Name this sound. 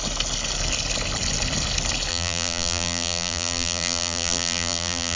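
water fountain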